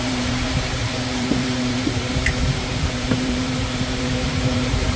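Steady mechanical hum with a held low tone, over which a few faint clicks and rubbery squeaks come as a rubber battery-terminal cover is worked and pushed out by hand.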